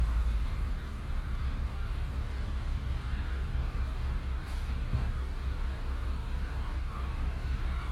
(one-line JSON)
{"title": "Dongfeng Park, Da'an Dist. - in the Park", "date": "2015-06-18 19:18:00", "description": "Hot weather, in the Park, Traffic noise, the garbage truck", "latitude": "25.04", "longitude": "121.54", "altitude": "22", "timezone": "Asia/Taipei"}